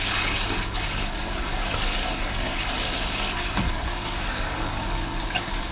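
Central heating circulating pump running with a steady rush of water and air through it while its air is bled with a screwdriver, a sign of an airlock in the heating system.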